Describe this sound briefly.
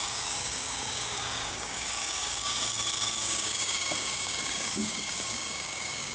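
Esky Honeybee CP2 electric RC helicopter spinning up.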